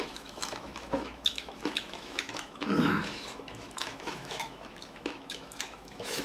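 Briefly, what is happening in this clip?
People eating rice and egg curry with their hands: wet mixing and mouth sounds, with many short clicks and taps on the plates.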